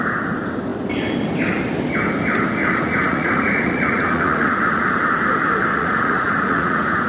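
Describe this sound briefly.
Rainforest ambience.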